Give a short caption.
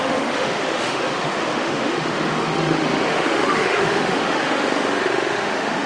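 Steady rushing outdoor background noise.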